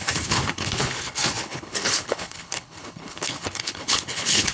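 Paper wrapping crinkling and tearing as it is pulled open from around a new phone, a run of irregular crackles and rustles.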